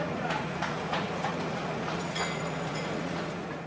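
Work-site ambience: a steady low hum with scattered knocks and clanks and brief snatches of voices, fading out near the end.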